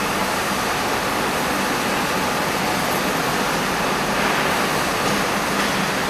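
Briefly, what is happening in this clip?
Steady workshop noise, an even hiss with a faint low hum underneath, unchanging throughout.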